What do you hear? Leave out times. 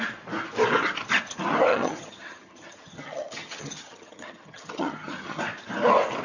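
Dogs barking in rough play.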